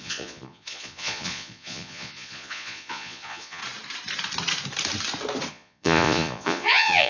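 A dog's claws clicking and tapping irregularly on wooden stairs. Near the end comes a louder burst with one short high call that rises and falls.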